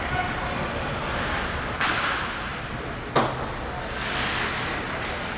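Ice hockey play close to the net: a steady scrape and hiss of skates on the ice, a sudden spray of skate hiss about two seconds in, and a single sharp crack of stick and puck, the loudest sound, about three and a half seconds in as a shot comes at the goalie.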